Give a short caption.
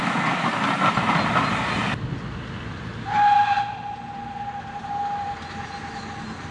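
Steam locomotive and its coaches passing, the running noise and rail clatter swelling as the train approaches.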